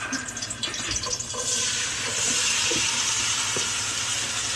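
Red beans poured into hot oil in a metal pot, breaking into a steady frying sizzle about one and a half seconds in, with a wooden spoon stirring them.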